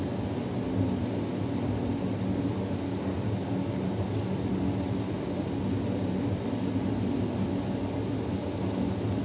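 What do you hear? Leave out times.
Steady machine noise, a whooshing hum that keeps an even level throughout.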